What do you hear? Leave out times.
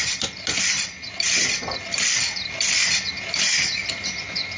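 1938 vertical frame sawmill running.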